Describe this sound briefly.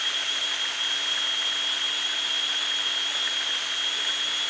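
Small electric food processor running at high speed, blending a wet chili and lemongrass sambal paste with oil. Its motor gives a loud, steady whine that rises slightly in pitch over time.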